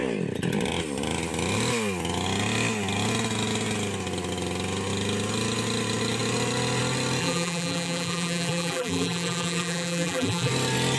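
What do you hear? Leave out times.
Petrol two-stroke chainsaw running at high speed while cutting into the wooden keel under a boat hull.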